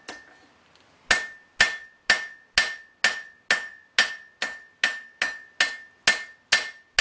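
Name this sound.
hammer on anvil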